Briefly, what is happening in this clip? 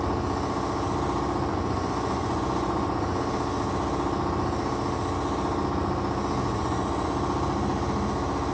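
Primus commercial front-loading washing machines running, a constant machine hum with several steady held tones over a fast low rattle, unbroken throughout.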